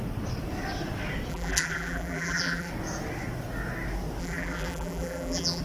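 A bird calling in the background: a run of five short calls about two-thirds of a second apart, then one more near the end.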